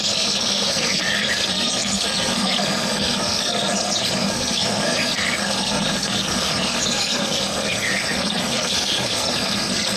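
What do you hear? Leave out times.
Baya weaver colony chattering.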